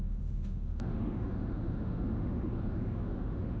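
Steady low rumble of road and engine noise inside a moving car's cabin, changing abruptly about a second in to a slightly different tone with a faint hum, and cutting off near the end.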